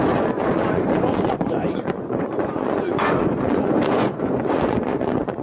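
Indistinct voices talking, with wind buffeting the microphone.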